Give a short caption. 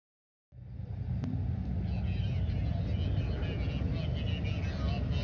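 Custom semi truck's diesel engine rumbling steadily as the truck rolls slowly in.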